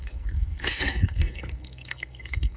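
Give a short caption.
Water dripping and trickling as a bottle is filled in a small irrigation channel.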